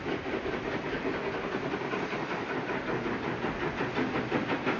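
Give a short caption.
Steam locomotive working a train, its rapid exhaust beats growing louder as it approaches.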